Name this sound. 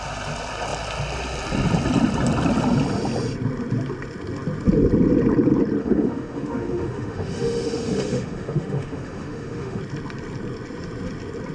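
scuba regulator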